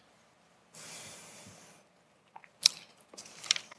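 A man's quiet breath and mouth noises at a close microphone: a soft intake of breath about a second in, then a few faint mouth clicks before he speaks again.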